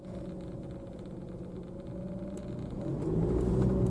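Car engine and road noise heard from inside the cabin while driving, a steady low hum that grows louder through the second half.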